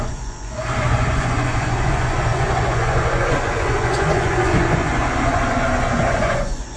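Haas VF0 vertical machining center's table traversing under its servo axis drive: a steady mechanical rumble with a low hum, pausing briefly shortly after the start and again near the end.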